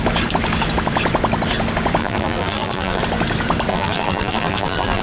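Rapid, regular clicking, several clicks a second, over a low steady hum.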